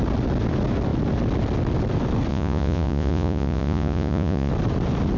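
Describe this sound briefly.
Steady, heavy wind noise rushing over a camera strapped under the wing of an agricultural airplane in flight, with the plane's own noise blended in.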